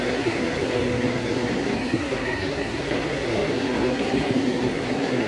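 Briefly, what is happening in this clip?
Long freight train of open coal wagons rolling past behind a class 131 electric locomotive: a steady, loud rumble of steel wheels on rail that rises and falls gently as the wagons go by.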